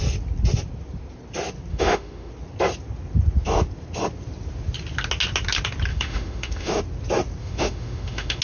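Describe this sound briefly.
Aerosol spray can spraying rust-preventive paint onto freshly cut sheet-metal edges, in many short hissing bursts with a few longer sprays.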